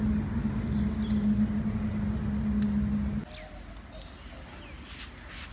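A steady low mechanical hum with a held droning tone cuts off abruptly about three seconds in, leaving quieter outdoor ambience with a few faint bird chirps.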